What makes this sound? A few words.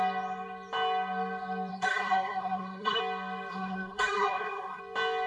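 church bell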